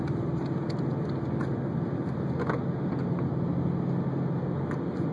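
Steady low hum of a motor vehicle's engine running, which fades about four and a half seconds in. A few light clicks sound over it.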